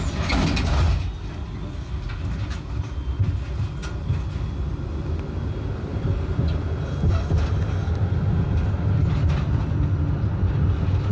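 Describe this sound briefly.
Tram running on street track: a steady low rumble of wheels and motors with sharp clanks over rail joints and points.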